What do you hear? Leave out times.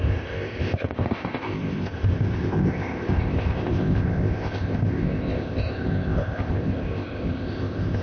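Freight cars of a mixed freight train rolling past close by: a steady rumble of steel wheels on the rails, with scattered sharp clicks and clanks.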